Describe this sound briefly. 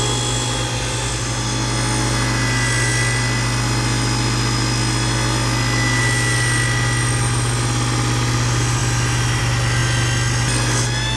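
Bench grinder running with a wire wheel: a steady motor hum, with scratching from old exhaust bolts held against the spinning wire brush at times to clean them.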